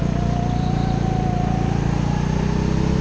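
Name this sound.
go-kart engine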